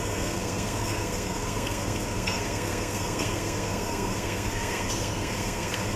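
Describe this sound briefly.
Steady mechanical hum of kitchen air-handling equipment, with several constant tones and no change in level.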